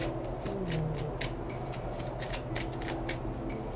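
Tarot cards being shuffled by hand: an irregular run of short papery snaps and slaps, about four a second.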